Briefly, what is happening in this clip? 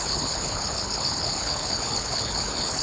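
Insect chorus in the woods: one steady, high continuous whine.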